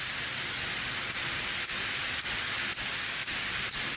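Bat echolocation calls slowed down to audible pitch: short, high chirps repeating about twice a second, coming a little closer together near the end as the bat tracks a target in flight.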